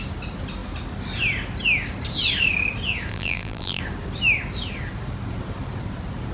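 A bird calling a quick series of short chirps that each fall in pitch, about two a second, from about a second in to nearly six, over a quiet background hum.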